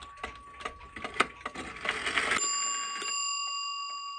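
Wm. L. Gilbert 30-hour kitchen clock ticking loudly, then its hour bell is struck a little past halfway and rings on with a clear tone that slowly fades.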